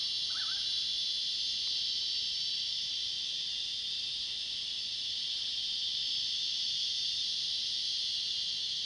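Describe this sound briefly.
Chorus of cicadas.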